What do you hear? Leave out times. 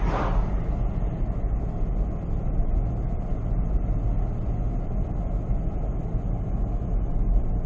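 Steady wind and road rumble on a microphone mounted outside a moving truck's windshield.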